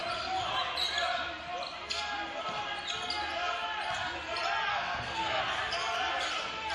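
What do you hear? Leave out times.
A basketball being dribbled on a hardwood gym floor, with repeated bounces most frequent early on. Players' and spectators' voices carry over it, echoing in a large gym.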